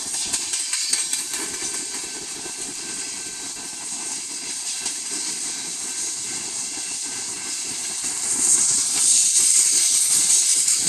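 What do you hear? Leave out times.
Freight train of covered hopper and tank cars rolling past: a steady rumble and hiss of steel wheels on rail.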